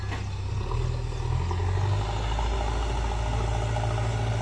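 Diesel engine of a JCB backhoe loader running steadily as the machine works loose soil with its loader bucket. The engine note grows a little louder about a second in, then holds steady.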